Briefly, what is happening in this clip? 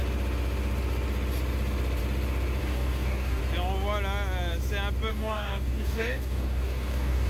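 Tractor engine heard from inside the cab, running steadily as the tractor drives across the field.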